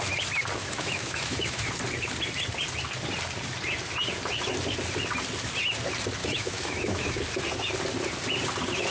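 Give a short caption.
Many ducklings peeping at once: a steady chorus of short, high, overlapping peeps.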